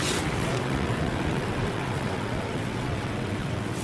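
Steady hum of a vehicle engine idling close by, over constant outdoor traffic-like noise, with a brief hiss at the very start.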